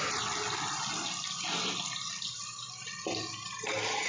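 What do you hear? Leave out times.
A steel spoon scrapes and clinks against an aluminium pressure cooker as a tomato-onion masala sizzles in oil.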